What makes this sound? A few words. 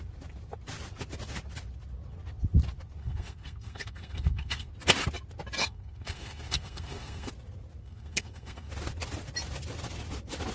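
shipping crate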